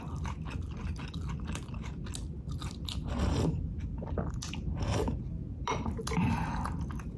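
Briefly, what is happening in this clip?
A person chewing and biting mouthfuls of fried boneless milkfish (daing na bangus) eaten by hand, close to the microphone, with irregular sharp clicks and smacks between bites.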